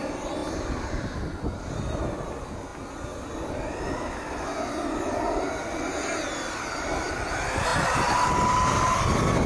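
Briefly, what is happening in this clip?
Electric motor of an RC truck whining as it speeds up and slows down, the pitch rising and falling over and over.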